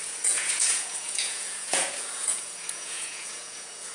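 A few faint, scattered clicks and light knocks, the sharpest about two seconds in.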